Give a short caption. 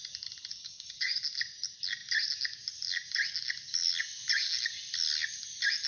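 Swiftlet lure call playing over rooftop horn speakers: a recorded track of swiftlet chirps and twitters meant to draw swiftlets to nest in the building. The chirping is rapid and unbroken, high-pitched and dense.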